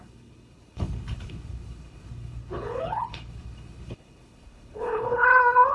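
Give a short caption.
Tabby cat meowing at a closed sliding door: about six drawn-out meows, the first the longest, one of them faint and rising in pitch.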